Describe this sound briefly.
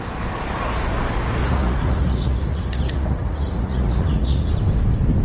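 Wind rumbling on a GoPro Hero 11's microphone during a bike ride, with birds chirping throughout.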